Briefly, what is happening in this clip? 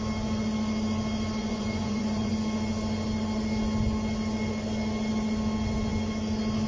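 A steady machine hum with a low drone and several fixed higher tones, unchanging throughout.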